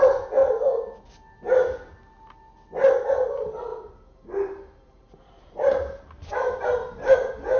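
A dog barking repeatedly, in groups of barks about every second.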